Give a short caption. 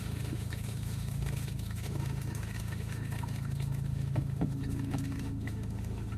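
Windshield washer fluid draining steadily out of a truck's washer reservoir where the pump has been pulled from the bottom, over a steady low hum.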